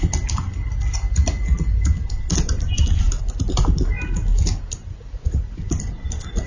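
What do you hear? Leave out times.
Typing on a computer keyboard.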